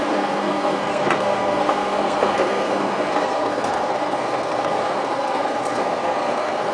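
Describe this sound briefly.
Samsung WF8804RPA front-loading washing machine in its first rinse: the drum turning with water sloshing through the wet load, over a steady motor hum.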